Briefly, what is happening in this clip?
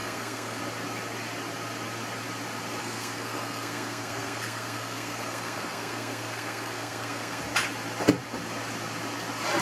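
Steady low machine hum in the workshop.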